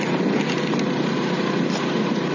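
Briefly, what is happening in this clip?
A motor vehicle engine running at a steady pace: an even, dense drone with no revving.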